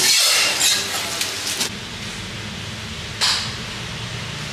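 Food stall background noise: bursts of hissing near the start and again about three seconds in, a few light clicks and clatters between a half and one and a half seconds in, then a steady low hum.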